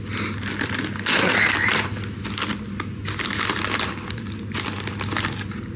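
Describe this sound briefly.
Plastic snack bag of chevra, an Indian fried snack mix, crinkling and rustling as it is handled.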